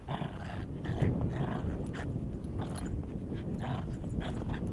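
Bichon Frise dogs play-growling at each other, a string of short growls and vocal bursts while they tussle in the snow.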